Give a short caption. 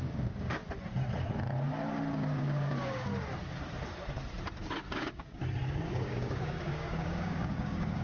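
GAZ-66 truck engine revving and dropping back again and again, its pitch rising and falling several times.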